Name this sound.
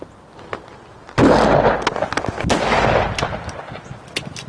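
rifle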